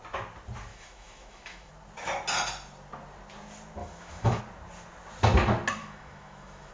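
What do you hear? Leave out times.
Kitchen clatter: a string of separate knocks and clunks as cookware and cupboards are handled.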